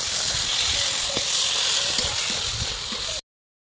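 Onions and tomato pieces sizzling and hissing in hot oil in a large wok as they are stirred. The sizzle is steady and cuts off abruptly about three and a half seconds in.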